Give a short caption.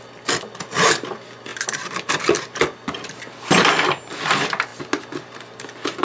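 A cardboard shipping box being opened by hand: a blade slitting the packing tape, the flaps pulled open, and foam packing peanuts rustled and scraped as hands dig through them, in irregular scrapes, rubs and knocks.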